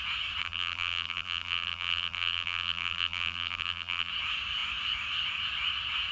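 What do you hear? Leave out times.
A tremendous chorus of many frogs in a flooded rice paddy, calling all at once. The countless overlapping croaks merge into a steady, unbroken din.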